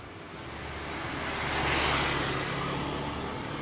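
A road vehicle passing by on a street, its tyre and engine noise swelling to its loudest about two seconds in and then slowly fading.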